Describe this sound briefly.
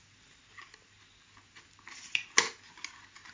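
Thin frosted plastic bag crinkling and rustling as it is handled.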